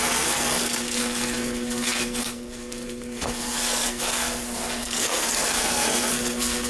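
Thin plastic canvas wrapping crinkling and crackling as it is crumpled, pressed into wet spray paint on a canvas and lifted off again to texture the paint. A steady low hum runs underneath.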